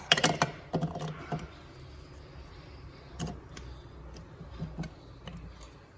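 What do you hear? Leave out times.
Chopped shallots, garlic and pineapple being pushed off a ceramic plate into a plastic blender jar: a series of light, irregular knocks and clatters as the pieces drop in and the plate edge taps the jar.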